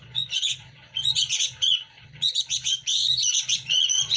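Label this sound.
bulbul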